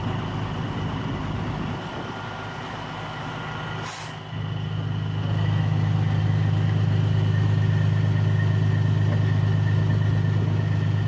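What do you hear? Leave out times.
Semi-truck diesel engine idling steadily.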